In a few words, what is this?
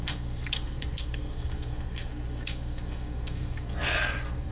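clicks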